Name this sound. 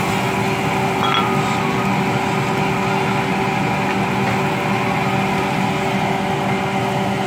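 spoon in pot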